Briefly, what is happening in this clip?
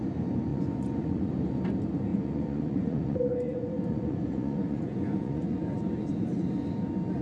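Airbus A321neo jet engines at takeoff thrust heard inside the cabin: a loud, steady low rumble with a thin steady whine above it, through the takeoff roll and climb-out.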